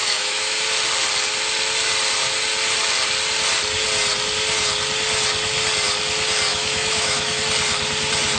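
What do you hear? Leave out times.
Electric angle grinder with a pad disc running against a steel machete blade.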